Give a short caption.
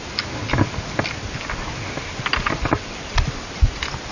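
Irregular clicks, knocks and scuffs of a hiker's footsteps on loose rock and stone slabs, a dozen or so sharp taps at uneven spacing.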